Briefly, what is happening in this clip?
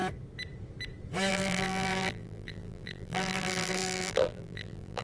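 Smartphone vibrating against a wooden stool top.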